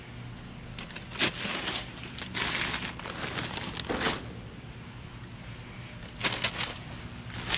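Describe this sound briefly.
Plastic trash bags and foil snack-chip bags crinkling and rustling in irregular bursts as a gloved hand digs through them in a dumpster, over a steady low hum.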